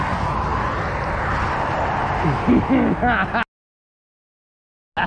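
Loud, steady wind rush over the microphone while riding a fast e-bike, with a voice calling out briefly about two and a half seconds in. The sound then cuts out completely for about a second and a half before returning.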